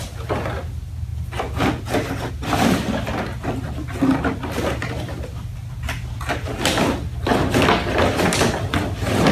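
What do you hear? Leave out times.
Empty plastic bottles clattering and crinkling against each other and against a plastic kiddie pool as a dog roots through them with its nose and front paws for treats. The sound comes in irregular bursts, with a louder knock now and then, over a steady low hum.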